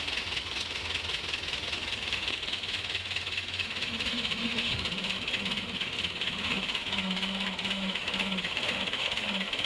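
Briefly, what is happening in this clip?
Fordson Power Major tractor's four-cylinder diesel engine running with a fast, even firing beat as the tractor is driven.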